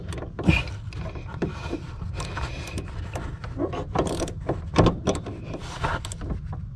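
Irregular metallic clicks, taps and knocks of hands and a wrench working the upper mounting nut onto a rear shock absorber's stud, over a steady low rumble.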